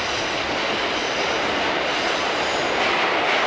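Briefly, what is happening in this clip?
New York City Subway R142 train passing at speed without stopping.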